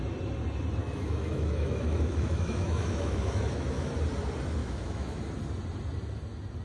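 A passing aircraft's rumble, swelling to its loudest about two seconds in and fading away again.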